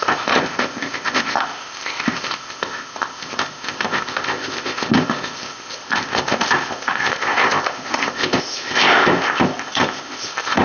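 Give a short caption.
Irregular clicks, knocks and rattles of a hand wrench and plastic air-intake parts while the bolts of a truck's air cleaner assembly are loosened and the intake tube is handled.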